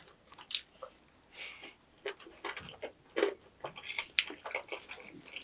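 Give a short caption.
Two people chewing mouthfuls of sauce-coated tteokbokki rice cakes and fried snacks close to the microphone: a steady run of small smacking clicks.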